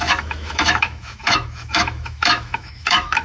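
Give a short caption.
Metal-on-metal clicks and short scrapes as a pry bar works the edge of an old main bearing shell on a Mitsubishi Fuso 6D14 engine's crankshaft to roll it out.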